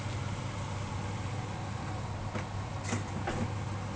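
Chicken wings sizzling and bubbling in hot oil in a wok as Coke is poured in, over a steady low hum, with a few sharp clicks a little past halfway.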